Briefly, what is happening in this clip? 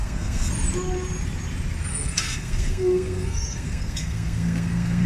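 A metal spatula clicks and scrapes now and then on a flat-top griddle as chopped meat is scooped into bread rolls, over a steady low rumble of street traffic.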